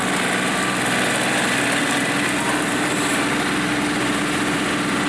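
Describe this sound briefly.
2001 John Deere 4200 compact tractor's three-cylinder diesel running steadily at idle.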